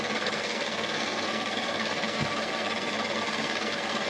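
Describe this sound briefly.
Standard 8 cine projector running: a steady mechanical whirr of its motor and film transport.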